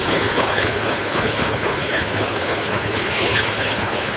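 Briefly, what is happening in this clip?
Loaded CSX coal hopper cars rolling past, their steel wheels on the rails making a loud, steady noise.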